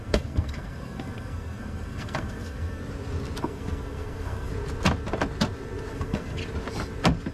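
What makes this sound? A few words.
power tool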